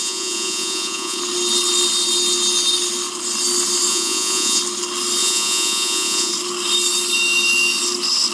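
Surgical dental handpiece running steadily at one pitch as its bur drills bone around an impacted lower third molar, with a surgical suction tip hissing right beside the bur. The drill's tone dips briefly about eight seconds in.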